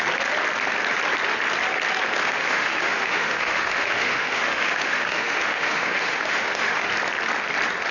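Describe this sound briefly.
Audience applauding in a hall.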